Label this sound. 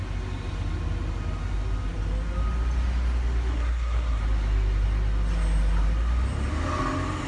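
diesel engine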